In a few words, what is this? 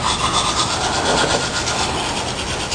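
toothbrush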